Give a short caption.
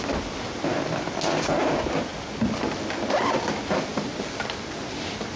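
Ragdoll cat biting, clawing and kicking at a small red catnip toy on a coir doormat.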